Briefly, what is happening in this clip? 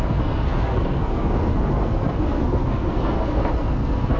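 Car driving steadily along a narrow tarmac lane: an even rumble of tyre and engine noise, with a faint steady whine above it.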